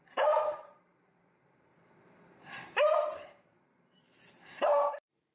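Beagle barking three times, a couple of seconds apart, each bark short and loud.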